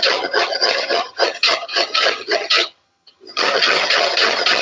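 A peeled bottle gourd being grated on a hand grater in quick repeated strokes, about four a second. The strokes pause briefly a little after the middle, then start again.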